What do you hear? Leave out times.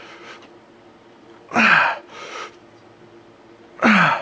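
A man breathing hard through dumbbell chest-flye reps.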